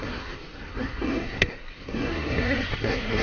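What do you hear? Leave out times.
Dirt bike engine revving up and falling back over and over as it is ridden hard down a wooded single-track trail, heard from on the bike.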